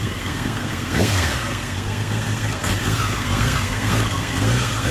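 Honda CB1300's inline-four engine heard close up from an onboard camera, its revs rising and falling quickly over and over as the throttle is blipped.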